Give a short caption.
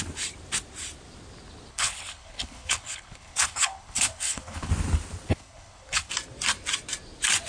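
Steel shovel blade jabbing and cutting into sandy soil while digging a pit.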